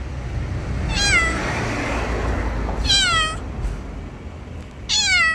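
Grey-and-white cat meowing three times, about two seconds apart, each meow falling in pitch.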